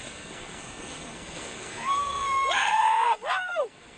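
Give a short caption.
Whitewater rapids rushing and splashing around a kayak.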